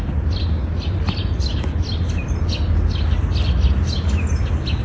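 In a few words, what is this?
bird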